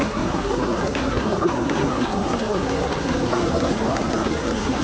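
Steady low watery rumble of underwater ambience, with a faint click just under one and a half seconds in.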